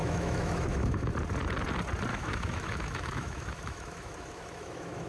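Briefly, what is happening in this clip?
Ram dually's 6.7 L Cummins turbo-diesel idling steadily.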